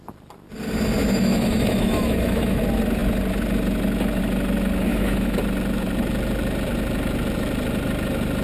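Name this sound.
car engine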